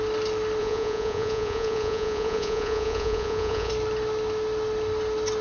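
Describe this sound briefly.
A steady, single-pitched electrical hum, with a faint low rumble beneath it.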